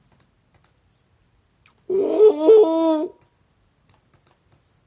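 A man's voice giving one high, wordless, drawn-out vocal note with a wavering pitch, about a second and a half long, starting about two seconds in; faint light clicks are heard around it.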